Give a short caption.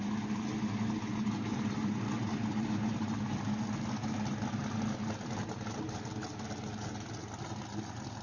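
1970 Chevrolet Chevelle SS big-block V8 running at idle through its exhaust.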